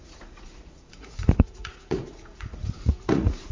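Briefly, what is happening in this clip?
Flat microfiber mop knocking and bumping on a hardwood floor.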